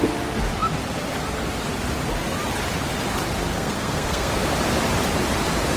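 Sea surf: small waves breaking and washing up the shore in a steady rush.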